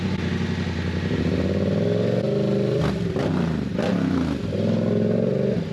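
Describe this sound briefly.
Sport motorcycle with a loud exhaust, heard from the rider's seat, revving repeatedly up and down through the gears. Sharp pops and crackles from the exhaust come between the revs.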